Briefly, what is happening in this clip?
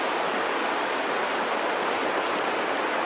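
Shallow stream flowing over stones: a steady rushing hiss of running water.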